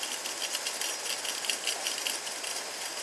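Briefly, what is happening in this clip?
A cat batting and pouncing at a feather wand toy on tatami matting: light rustles and soft ticks over a steady high hiss.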